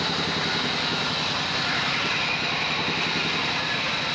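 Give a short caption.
Large vertical band saw ripping a slab of rain tree timber: a steady high whine and hiss from the blade in the wood over the low, evenly pulsing drone of the machinery driving it.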